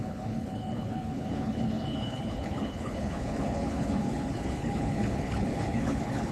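Bangladesh Railway diesel-electric locomotive passing close by, its diesel engine running with a heavy, steady rumble, with thin steady high tones over it.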